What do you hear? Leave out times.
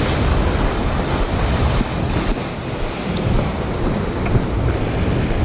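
Ocean surf breaking and washing up the beach, with wind buffeting the microphone.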